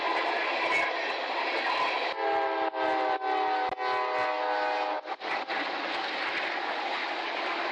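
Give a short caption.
Norfolk Southern freight train passing: the steady rumble and rattle of rolling freight cars.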